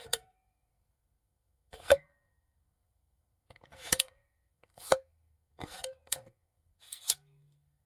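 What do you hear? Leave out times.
Empty metal caulking gun worked by hand: the trigger and ratchet plate clack in clusters of sharp clicks, some ending in a short squeak.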